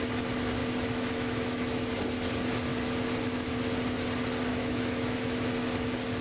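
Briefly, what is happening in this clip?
CFR class 060-DA (LDE2100) diesel-electric locomotive heard from its cab while under way. Its Sulzer 12LDA28 diesel engine runs steadily with a constant deep hum over the rolling noise of the train on the track.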